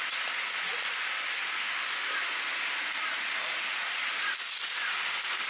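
A steady outdoor hiss with a few faint ticks. Near the end there is a short burst of crinkly plastic-bag rustling as a bag of rice is handled over a mess tin.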